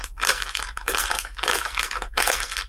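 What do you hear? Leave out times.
Close, continuous crinkling of paper instruction sheets and a small clear plastic parts bag being handled: a rapid run of small crackles with only brief pauses.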